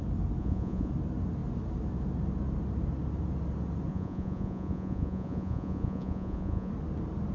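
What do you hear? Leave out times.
Steady low rumble of a car driving along: engine and tyre noise.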